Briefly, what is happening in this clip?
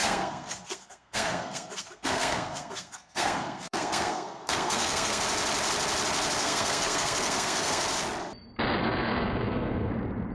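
Gunfire at an indoor range: about a dozen single rifle shots from a carbine, each with a short echo tail.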